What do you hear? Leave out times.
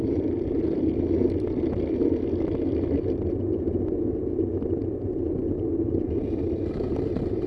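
Steady engine and road noise from a moving vehicle, heard while driving, with a few sharp clicks.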